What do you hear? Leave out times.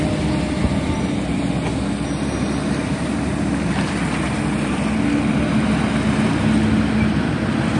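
An engine running steadily, a low drone that holds an even pitch, with the level swelling slightly a few times.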